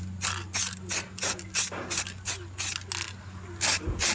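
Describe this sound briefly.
Aerosol spray-paint can being shaken.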